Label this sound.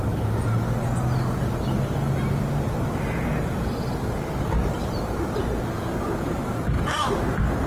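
crow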